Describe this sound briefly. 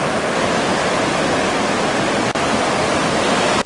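Ocean surf washing steadily.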